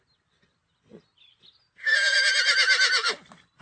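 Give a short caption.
Horse neighing.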